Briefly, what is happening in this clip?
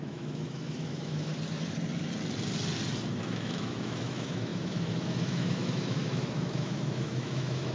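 Engines of a field of short-track stock cars running slowly behind the pace truck under caution: a low, steady drone that slowly grows louder.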